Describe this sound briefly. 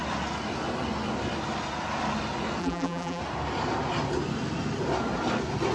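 Pressure washer running, its water jet spraying against the finned copper-and-aluminium coil of a window air conditioner, a steady mechanical hum under the rush of spray.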